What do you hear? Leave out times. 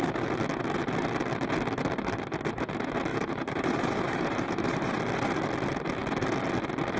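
Fireworks going off.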